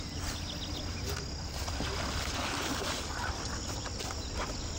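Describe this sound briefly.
Rural outdoor ambience: a steady high insect drone.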